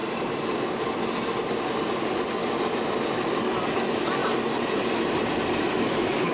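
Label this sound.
vehicle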